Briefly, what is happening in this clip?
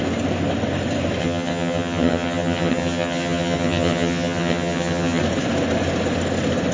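Yanmar 82 rice combine harvester running steadily and loud as it harvests, its diesel engine and threshing machinery working while it crawls through very soft, sticky paddy mud.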